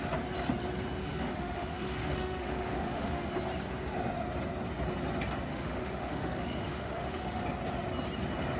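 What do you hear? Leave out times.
Tracked impact crusher running under load, a steady diesel and rotor drone with continuous clattering and rattling of rubble being broken and carried off on its conveyor, with a Cat excavator's diesel working alongside.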